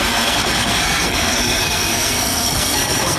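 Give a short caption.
Steam hissing from standing Maunsell steam locomotives, in several shots that cut abruptly from one to the next.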